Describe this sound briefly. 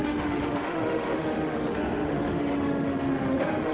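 Suzuki GSX-R1000 inline-four engine running under way.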